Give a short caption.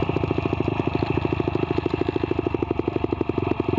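YCF pit bike's single-cylinder four-stroke engine revving hard, rising and falling in pitch through gear changes at racing speed.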